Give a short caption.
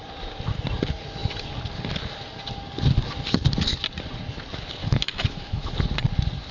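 Skis scraping and sliding over packed snow while being towed up a drag lift, with wind rumble and irregular handling knocks on the camera microphone.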